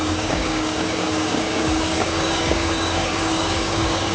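Electric hand mixer running at a steady pitch, its beaters churning thick chocolate cake batter in a plastic bowl.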